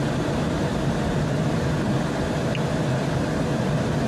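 Van engine and road noise heard from inside the cabin: a steady low rumble, with one brief high chirp about halfway through.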